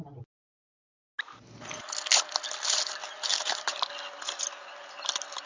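Clear plastic bag crinkling and crackling as hands handle a boxed gimbal, with dense irregular crackles. Before it comes a second of low road rumble from a moving car, then a second of dead silence.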